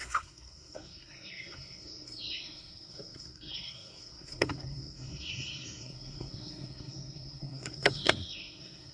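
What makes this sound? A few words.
animal calls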